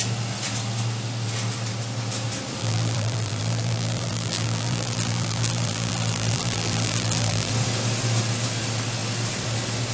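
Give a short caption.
Dry coffee huller running steadily, its small engine giving a constant low drone, with a dense hiss and pattering of hulled green coffee beans and husk falling out of the discharge chute into a plastic bucket.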